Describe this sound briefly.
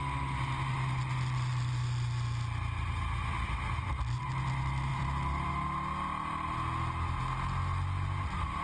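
2000 Aprilia RSV 1000 V-twin motorcycle engine through Arrow aftermarket silencers, heard from on the bike while riding. The engine note rises and falls several times as the rider opens and closes the throttle through the bends.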